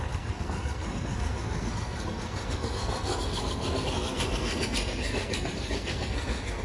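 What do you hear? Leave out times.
A freight train's cars (covered hoppers, gondolas and boxcars) rolling past on the track: a steady, heavy rumble of steel wheels on rail.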